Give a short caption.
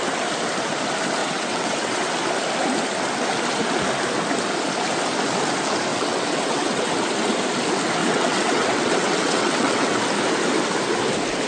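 Shallow river rushing over rocks, a steady rush of flowing water.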